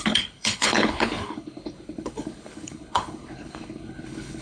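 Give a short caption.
Small objects being handled on a wooden tabletop.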